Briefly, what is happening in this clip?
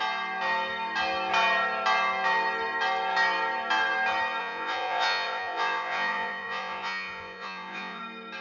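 Church bells of an Orthodox monastery ringing.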